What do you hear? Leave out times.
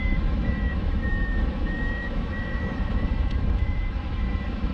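Wind rushing over the microphone of a hang glider in flight, with a variometer beeping its climb tone in three runs of quick high beeps.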